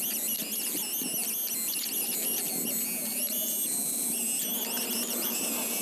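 Hydraulic RC excavator's pump running with a thin, high whine whose pitch wavers as the boom and arm are worked.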